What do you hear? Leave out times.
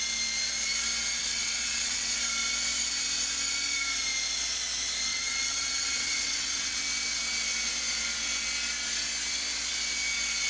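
Syma S032 toy RC helicopter's electric motor and rotor blades spinning up with a high-pitched whine.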